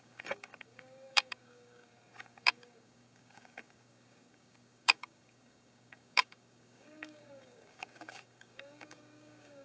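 Handling noise from a handheld camcorder pressed and moved against clothing: sharp clicks and taps, four of them loudest and a second or more apart, among smaller ticks and rustling.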